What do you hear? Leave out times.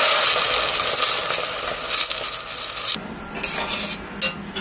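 Onion and carrot pieces sizzling in oil in a stainless steel stockpot as they brown.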